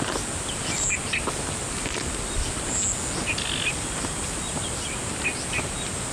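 Outdoor ambience of birds chirping, a short high chirp repeating a few times over a steady high hiss. There are faint footsteps on a dirt trail near the start.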